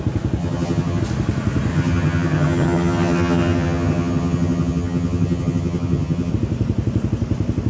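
An engine running with a rapid, even low pulse, growing louder and hissier for a couple of seconds around the middle before settling back.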